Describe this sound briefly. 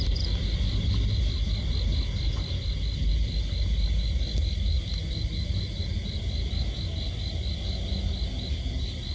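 Night insects trilling outdoors: a steady, fast pulsing trill.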